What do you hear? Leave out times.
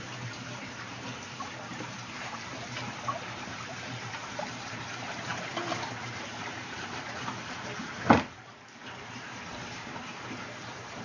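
Water pouring over an acrylic tank's overflow into the tank below, a steady splashing with a low hum underneath.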